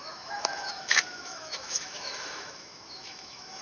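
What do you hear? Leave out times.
Mint plant being handled as its leaves are pinched off, giving a few sharp clicks and rustles.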